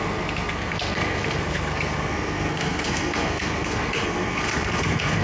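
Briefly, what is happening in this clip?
Large Cat crawler excavator with its diesel engine running steadily.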